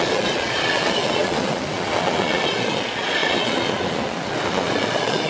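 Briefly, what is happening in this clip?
Commuter train passing close by at speed.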